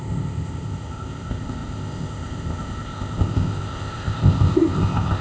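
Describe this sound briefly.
Electric commuter train running past on the embankment: its running noise grows louder as it draws near.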